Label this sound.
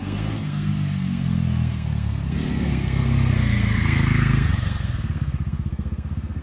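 vehicle engine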